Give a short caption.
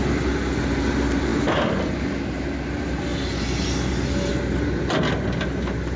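JCB hydraulic excavator's diesel engine running steadily under load as the bucket digs a trench.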